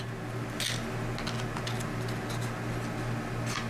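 A few light clicks and taps from handling a small liquid-blush bottle, over a steady low hum.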